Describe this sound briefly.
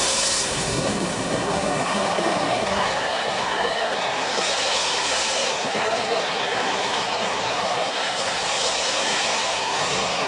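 Two steam locomotives double-heading a passenger train, LMS Black Five 4-6-0 No. 45231 leading BR Britannia Pacific No. 70000, growing louder as they approach and run past at speed.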